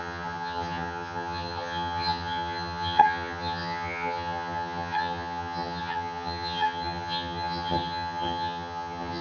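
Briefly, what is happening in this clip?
Songbirds chirping and singing throughout, over a steady low hum.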